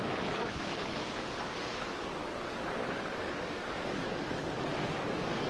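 Storm wind and heavy seas breaking over a crab boat's deck: a loud, steady rush of wind and water spray.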